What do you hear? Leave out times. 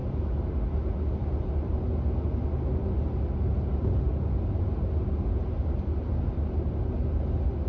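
A car cruising at freeway speed: steady tyre and road noise with a deep, even rumble.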